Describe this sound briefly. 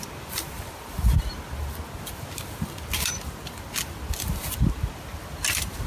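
Long-handled Weedho weed extractor worked into lawn soil.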